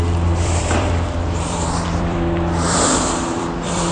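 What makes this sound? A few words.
breathing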